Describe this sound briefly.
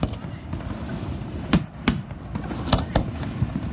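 Aerial fireworks display.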